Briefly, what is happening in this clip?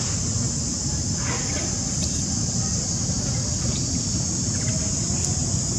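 A steady, high-pitched insect chorus drones on over a low rumble, with a few faint clicks.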